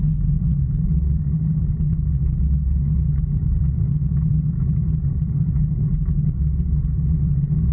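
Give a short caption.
Steady, muffled low rumble of road vibration and wind through a camera mounted on a bicycle climbing a rough asphalt street.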